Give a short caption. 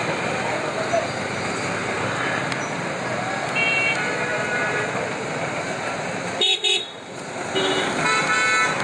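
Busy street din of crowd chatter and traffic, with vehicle horns honking again and again.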